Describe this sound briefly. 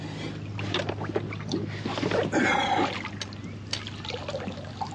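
Water splashing and sloshing around a small boat, with scattered knocks.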